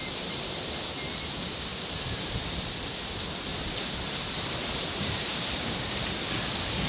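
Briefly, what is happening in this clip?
Ocean surf breaking and washing over rocks, with wind buffeting the microphone.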